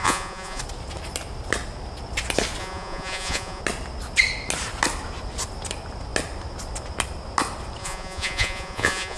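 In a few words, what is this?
pickleball paddle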